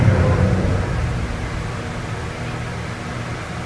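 A low rumble that eases off over the first second or so, then a steady low background hum.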